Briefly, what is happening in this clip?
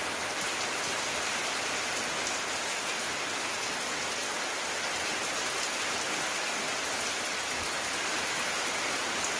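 Steady rain falling on paving, puddles and garden plants: a dense, even hiss that holds without let-up.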